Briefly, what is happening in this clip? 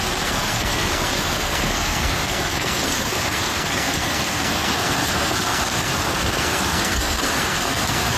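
Heavy rain falling steadily on a camper's roof, heard from inside as a continuous patter with scattered single drops ticking.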